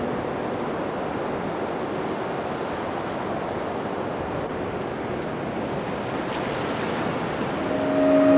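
Steady outdoor rushing noise, even and without distinct events. About seven and a half seconds in, a held low tone with overtones fades in and swells louder.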